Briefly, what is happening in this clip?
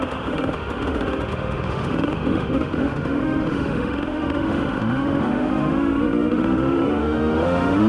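300 cc two-stroke enduro motorcycle being ridden, its engine revving up and down with the throttle and gear changes.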